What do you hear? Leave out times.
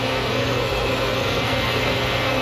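Steady low machine hum with an even fan-like hiss, unchanging throughout, from powered machinery in a machine shop.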